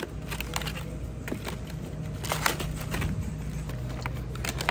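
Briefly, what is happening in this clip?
Handling noise of grocery items: scattered clicks and crinkling rustles of plastic packaging such as a raspberry clamshell, over a steady low hum.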